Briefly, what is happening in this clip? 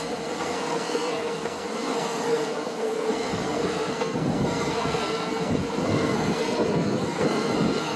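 A train passing close by.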